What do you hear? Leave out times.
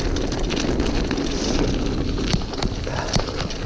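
Mountain bike rolling over a frozen dirt trail: a steady rumble of the tyres on hard ground.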